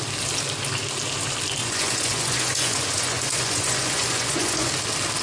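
Marinated chicken pieces frying in hot oil in a grill pan: a steady sizzling hiss with scattered small crackles and pops as the pieces are laid in.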